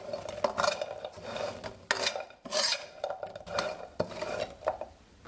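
A spatula scrapes around a nonstick wok while fried dough twists are tossed through sticky caramelised sugar syrup to coat them. It is a run of uneven scrapes and rustles, with a short lull near the end.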